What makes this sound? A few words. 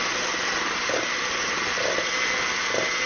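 hand mixer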